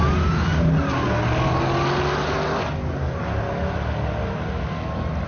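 Two drag-racing cars accelerating hard off the line, engine pitch climbing through the gears with a shift about a second in. The sound drops suddenly about three seconds in as they pull away down the track.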